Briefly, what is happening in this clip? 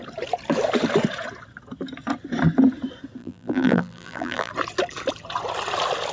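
Shallow floodwater sloshing and trickling in irregular swishes as a set fishing line is handled and pulled up.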